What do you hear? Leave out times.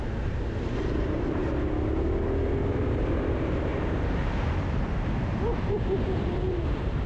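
Car on the move, heard from inside: a steady low road and wind rumble.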